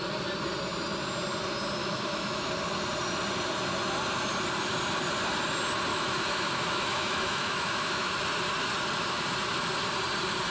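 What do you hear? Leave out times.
Small model jet turbines of a radio-controlled MD-11 airliner model running on the ground.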